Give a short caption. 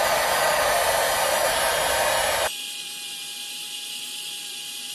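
Heat gun blowing hot air onto heat-shrink tubing over a crimped wire connector, a steady loud rush that switches on suddenly.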